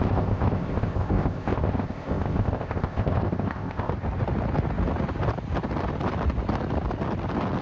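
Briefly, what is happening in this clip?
Loud wind buffeting on the microphone of a moving motorcycle: a continuous rushing noise, heaviest in the low end, gusting unevenly throughout, with the motorcycle and surrounding traffic buried beneath it.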